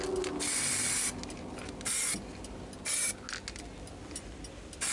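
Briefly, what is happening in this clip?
Aerosol spray can hissing in several short bursts as a coat is sprayed on.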